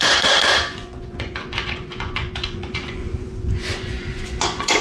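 A quick run of sharp metallic clicks from a ratchet and socket on a connecting-rod cap bolt, then quieter scattered clinks and taps as the rod cap and bearing are handled, with another sharp click about four and a half seconds in. A faint steady hum sits underneath.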